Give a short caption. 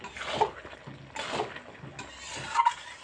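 Metal spatula scraping and clacking against a metal karai while stirring a thick, wet mix of bottle gourd greens and dried fish.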